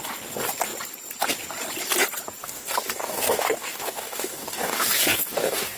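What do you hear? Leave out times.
Footsteps over wet creek stones and through shallow water: irregular scrapes and knocks on rock, with splashes and trickling.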